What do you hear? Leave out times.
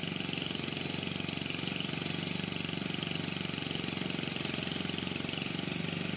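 Small stationary engine running at a steady speed to drive a paddy (rice) thresher as the crop is threshed.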